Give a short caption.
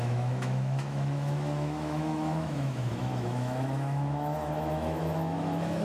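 Rally cars accelerating hard one after another, their engines revving up through the gears with the pitch climbing steeply and falling back at each gear change.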